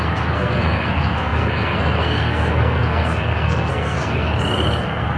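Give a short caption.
Night-time chorus of calling insects and frogs.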